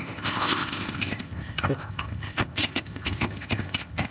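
Bundled speaker wires taped to a pull hook being dragged through a car door's rubber wiring boot: rubbing and scraping in the first second and a half, then a run of small sharp clicks and taps as the wires are worked through.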